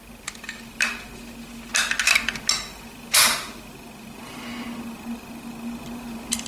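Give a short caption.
Sharp metal clicks and clacks as the barrel and upper receiver of a Smith & Wesson SW22 Victory pistol are fitted onto its frame.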